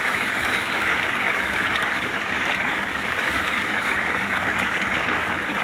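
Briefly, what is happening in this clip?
Walnut peeling machine running: green walnuts churning in its grated, bladed steel drum under a water spray, making a steady, wet rushing noise.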